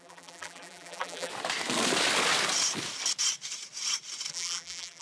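Logging in a snowy forest: a loud rushing crack of breaking wood about two seconds in, ending in a thump, then a saw cutting timber in steady rasping strokes, about two or three a second.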